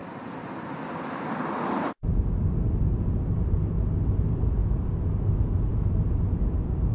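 A Pontiac Vibe approaching along a paved road, its tyre and engine noise growing louder for about two seconds. After a sudden cut, there is the steady low rumble of road noise inside the car's cabin as it drives.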